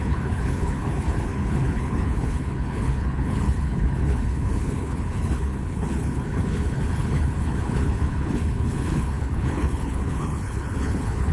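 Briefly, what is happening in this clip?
Freight train of gondola cars rolling past close by: a steady rumble of steel wheels on the rails.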